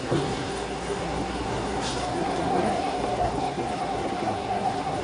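BART train in the underground station pulling out along the platform: a steady rumble of wheels on rail with one high whine held at a steady pitch.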